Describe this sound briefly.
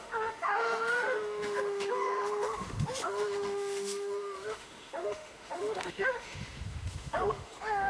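Young hunting hounds baying on the track of a wild boar: repeated drawn-out howling calls from several dogs, now and then overlapping, broken by short pauses.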